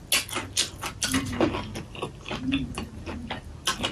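Close-up chewing of taco salad made with broken taco shells, with a scattering of sharp crunches.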